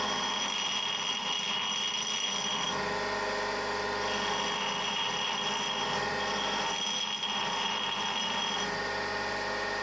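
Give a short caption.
Pedestal bench grinder running at speed with a steady whine while a large twist drill bit is sharpened on its abrasive wheel.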